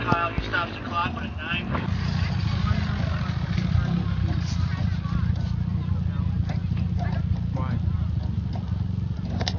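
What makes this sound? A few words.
voices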